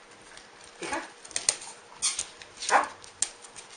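A dog giving a few short, sharp barks in quick succession.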